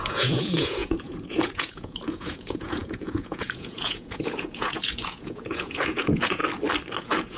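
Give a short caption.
Close-miked chewing and crunching of sauced fried meat dipped in melted cheese: a dense, irregular stream of crunches and bites, with a few brief murmurs between mouthfuls.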